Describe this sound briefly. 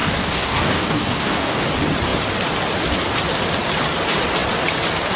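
Rain falling in a steady hiss, with scattered taps of single drops.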